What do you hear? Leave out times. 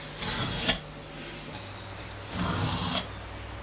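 Bushcraft knife blade pushed across the oiled fine side of a combination bench stone.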